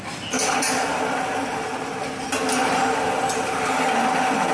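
Electric floor grinder's motor switched on about half a second in and running with a steady hum during a repair test, the grinding head tilted up off the concrete. A couple of clacks come as it starts, and it grows louder about two and a half seconds in.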